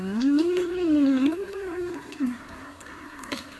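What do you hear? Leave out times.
Water poured from a plastic bottle into a mug.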